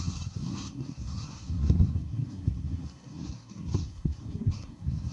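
Low, uneven rumble of wind buffeting the microphone, swelling and fading, with faint rustling of a plastic roasting bag being handled.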